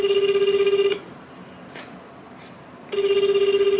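Japanese telephone ringback tone played through a smartphone's loudspeaker: two one-second bursts of a low fluttering tone, about two seconds of quiet between them. The line is ringing and the call has not yet been answered.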